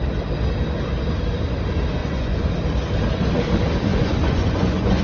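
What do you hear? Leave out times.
Freight train cars rolling steadily past, a continuous low rumble of wheels on rail. Brief high-pitched wheel squeals cut in now and then.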